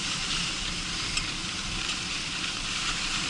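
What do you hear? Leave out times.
Skis hissing and scraping over packed, groomed snow during a downhill run.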